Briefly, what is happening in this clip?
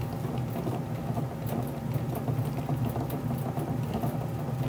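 2023 DeMarini CF composite fastpitch softball bat turning between the rollers of a hand-operated bat rolling machine, being broken in under pressure. A steady low rumble from the rollers with continual fine crackling and clicking.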